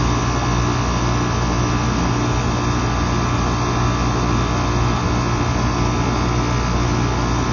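Goodman PHKJ042 3.5-ton packaged heat pump running steadily in cool mode: an even hum from the compressor with the rush of the condenser fan.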